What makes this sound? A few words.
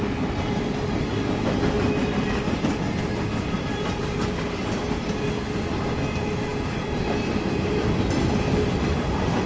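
freight train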